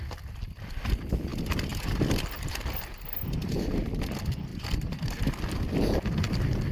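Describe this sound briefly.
Mountain bike running fast down a loose, rocky trail: tyres crunching over gravel and stones with a constant clatter of knocks and rattles from the bike over the bumps, and wind rumbling on the microphone.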